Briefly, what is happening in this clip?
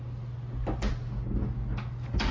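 A handful of sharp knocks and clicks from a closet or room door being handled.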